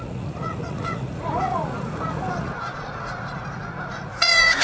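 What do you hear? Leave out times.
A large flock of geese honking, many calls overlapping in a constant din.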